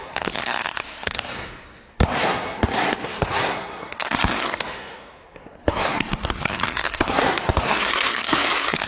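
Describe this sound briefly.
A 50-shot consumer fireworks cake, Lesli's 'Number One', firing shot after shot.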